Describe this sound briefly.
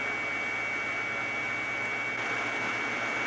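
Steady low electrical hum under a soft hiss, with a faint steady high-pitched whine.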